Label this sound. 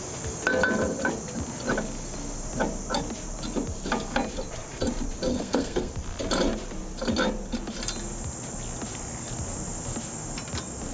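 metal parts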